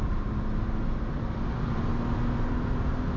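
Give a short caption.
Mercedes 260E W124's 2.6-litre straight-six petrol engine pulling hard through a motorway acceleration run, heard from inside the cabin, its pitch rising slowly and steadily, over wind and tyre noise.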